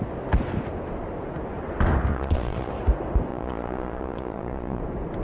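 A low, steady rumble with several deep booms: one about half a second in, two around two seconds in, and one more a second later.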